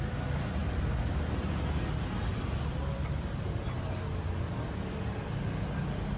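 Street traffic: motor vehicle engines running close by with a steady low rumble.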